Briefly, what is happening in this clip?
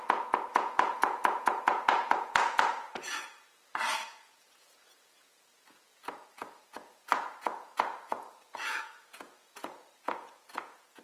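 A large kitchen knife rapidly chopping cauliflower into tiny pieces on a plastic cutting board.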